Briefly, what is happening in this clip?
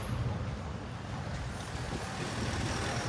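Road traffic on a street: vehicles passing in a steady wash of engine and tyre noise.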